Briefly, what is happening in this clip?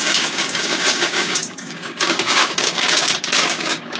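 Plastic bag crinkling and rustling as onion is shaken out of it into a cooker pot.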